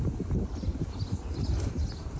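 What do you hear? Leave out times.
Footsteps of a person walking on pavement while filming, heard on the phone's microphone as irregular low thumps and rumble.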